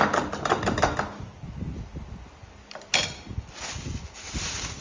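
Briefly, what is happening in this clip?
A metal spoon working in a small ceramic bowl of mashed fruit.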